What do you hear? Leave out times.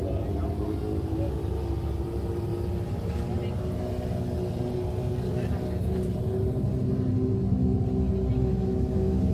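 Stunt bike engines revving hard.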